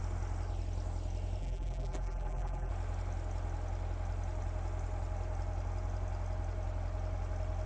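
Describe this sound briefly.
A 2020 Chevrolet Corvette Stingray's mid-mounted 6.2-litre LT2 V8 idling steadily.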